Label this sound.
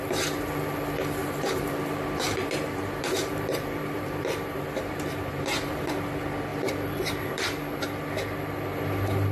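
spoon stirring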